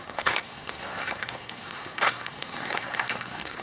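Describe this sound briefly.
Dry split kindling catching fire in an open fire lay, crackling with sharp irregular snaps and pops. The snaps come more often as the flames build.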